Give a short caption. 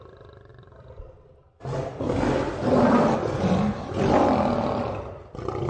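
Male lion roaring, a run of long, loud roars separated by short breaks.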